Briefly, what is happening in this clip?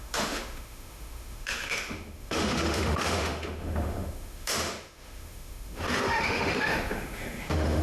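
Metal parts of a ZF6HP26 automatic transmission being worked apart by hand: irregular clanks and knocks, with scraping and rattling as clutch drums and the front section are pried and shifted with a screwdriver.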